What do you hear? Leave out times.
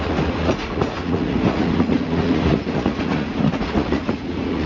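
Diesel-hauled passenger train running at speed, heard from one of its coaches: a steady rumble with the wheels clicking over the rail joints and a low steady hum underneath.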